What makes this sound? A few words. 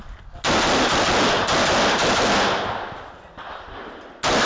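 rifle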